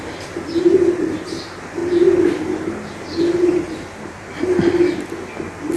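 A dove cooing faintly: a short, low note repeated about every second and a quarter, six times. There is a light tap about four and a half seconds in.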